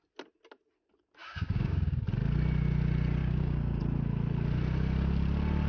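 A couple of short clicks, then a motorcycle engine starts about one and a half seconds in and runs loud and steady before cutting off suddenly near the end.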